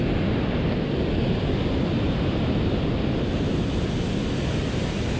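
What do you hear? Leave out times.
Wind buffeting the camera microphone.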